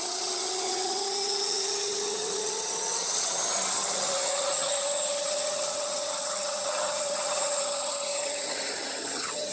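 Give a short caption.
Walkera V450D03 electric RC helicopter spooling up.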